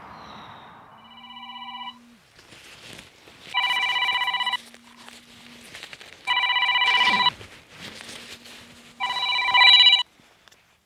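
Mobile phone ringing: a ringtone of about one-second rings, four of them roughly two and a half seconds apart, the first quieter and swelling. A low buzz sounds in the gaps between rings.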